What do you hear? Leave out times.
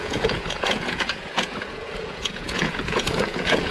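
Mountain bike rattling down a rocky trail: tyres crunching and bumping over rocks, with the chain and frame clattering in many quick knocks over a constant low rumble.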